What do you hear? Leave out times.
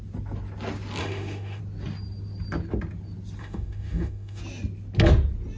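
Wardrobe cabinet doors being opened and handled.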